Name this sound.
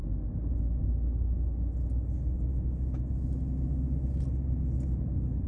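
car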